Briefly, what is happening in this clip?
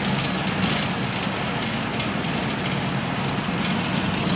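Routemaster double-decker bus under way, heard from the upper deck: the diesel engine's steady low drone mixed with road and body noise.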